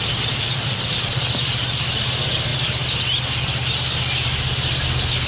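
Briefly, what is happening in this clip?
A flock of small birds hidden in a tree, chirping in a dense, continuous chorus.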